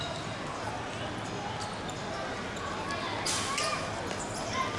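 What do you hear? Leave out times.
Sounds of a football game on an outdoor hard court: the ball being kicked and bouncing on the hard surface, with scattered calls and shouts from the players and a steady low rumble of background noise.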